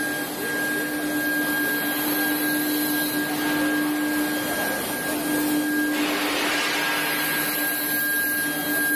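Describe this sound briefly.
Induction heat-treatment line for steel bars running: a steady hum with a constant high whine over a loud rushing machine noise that swells now and then.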